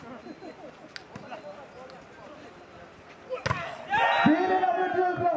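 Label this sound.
whistle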